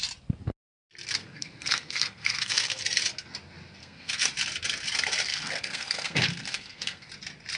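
Aluminium foil crinkling and crackling as it is folded by hand around a soft filling, in irregular rustles full of little clicks, with a short silent break about half a second in.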